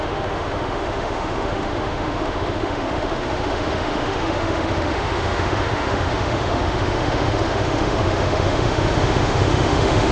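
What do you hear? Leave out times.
Diesel locomotive approaching under power, its engine note growing steadily louder.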